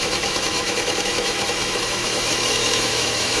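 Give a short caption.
Reciprocating saw (sawzall) running steadily.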